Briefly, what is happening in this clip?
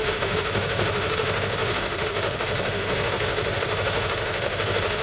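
Small carburetted petrol engine of a homemade generator running at a steady speed, belt-driving an induction motor that serves as the alternator, under an electrical load of a 1 kW heater and a 100 W lamp.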